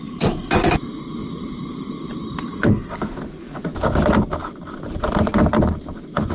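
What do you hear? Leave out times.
Kitchen knife cutting an onion on a cutting board.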